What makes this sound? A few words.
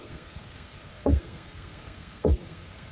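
knock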